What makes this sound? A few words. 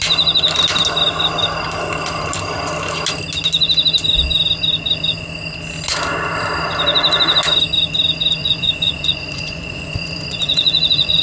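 cricket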